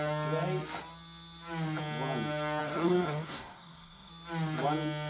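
BMW F800GT's ABS pressure modulator running its bleed cycle, set off from diagnostic software: the pump motor and valves buzz in three bursts of one to two seconds each, with short pauses between. The cycle is driven to purge any trapped air from the ABS unit.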